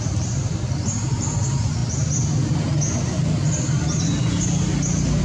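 Outdoor forest ambience: short high-pitched chirps repeating about two or three times a second over a steady low rumble.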